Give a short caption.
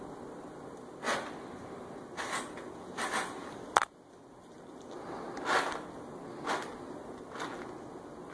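Stainless steel dog bowl of kibble scraping and knocking on a hard floor as a corgi eats from it and nudges it along.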